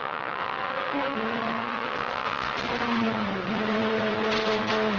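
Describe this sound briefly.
Peugeot 405 Turbo 16 rally car's turbocharged four-cylinder engine heard from the cockpit at full throttle. It cuts in suddenly, and its pitch climbs and dips repeatedly as the driver lifts and shifts between corners, over a steady rushing noise.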